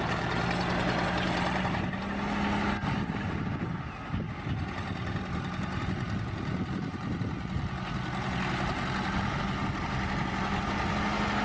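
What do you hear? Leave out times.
1960 Massey-Ferguson 85 tractor's Continental four-cylinder diesel engine running steadily as the tractor drives.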